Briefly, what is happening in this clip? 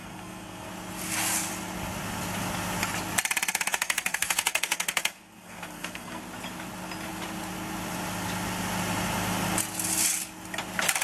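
Jackhammer with a chisel bit breaking up asphalt around a road drain grate: long runs of rapid blows, with several short pauses.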